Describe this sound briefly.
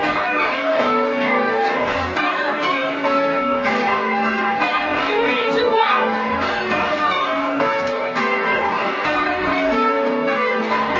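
Church bells being rung in changes: a continuous, even run of bell strikes in rotating order, heard from the ringing chamber below the bells as the ringers pull the ropes.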